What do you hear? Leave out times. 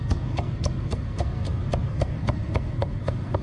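Meat cleaver chopping crispy roast pork belly on a wooden chopping block.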